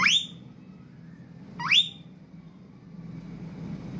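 Caged green parakeet giving two short, sharp upward-sweeping calls about a second and a half apart, over a low steady hum.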